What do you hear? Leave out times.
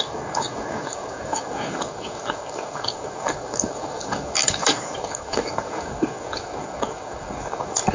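A man chewing mouthfuls of kimchi stew and rice, with scattered sharp clicks of a wooden spoon and chopsticks against a metal pot and plastic container.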